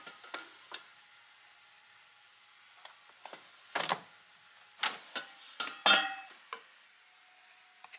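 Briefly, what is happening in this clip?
A cake pan and an air fryer's basket being handled on a countertop: scattered light clicks and knocks.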